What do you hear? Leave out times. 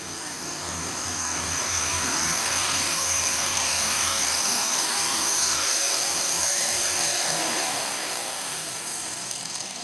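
T-REX HK450 electric RC helicopter, its Turnigy 2836-3700 brushless motor and rotor running with a steady whine and blade buzz that grows louder.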